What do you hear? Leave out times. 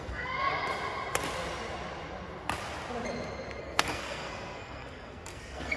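Badminton rally on an indoor court.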